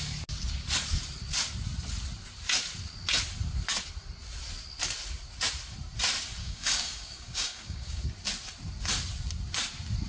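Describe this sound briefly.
Machete blade scraping and chopping through dry grass, weeds and soil in irregular strokes, the blade striking the ground with sharp scrapes and knocks.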